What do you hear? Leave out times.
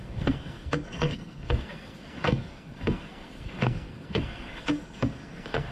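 Classic cross-country skiing on thin, crusty snow.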